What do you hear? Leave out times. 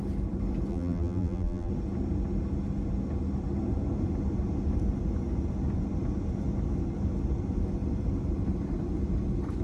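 Steady drone of a Boeing 737-800 in flight, its CFM56 turbofan engines and airflow making an even rushing noise over a constant low hum.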